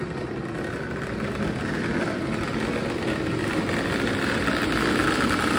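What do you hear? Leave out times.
O gauge model passenger train running on three-rail track, with a steady sound of wheels and cars rolling past.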